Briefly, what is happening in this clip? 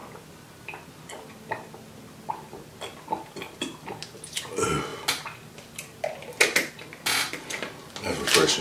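Close-up eating and drinking sounds.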